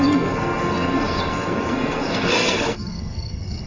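Outdoor birdsong ambience: a dove cooing and small birds chirping. About three seconds in it cuts off abruptly to a quieter background with a faint, evenly pulsing high chirp.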